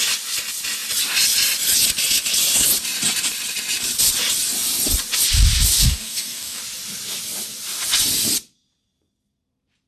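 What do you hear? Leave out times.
A pressurised jet hissing in uneven spells.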